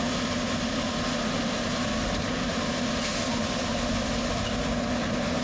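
Steady drone of truck-mounted concrete pumps' diesel engines running, with a brief hiss about three seconds in.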